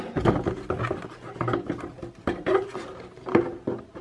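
Handling noise of a handheld camera being carried close against a shirt: rustling and scattered small knocks and bumps, with a heavier low thump about half a second in.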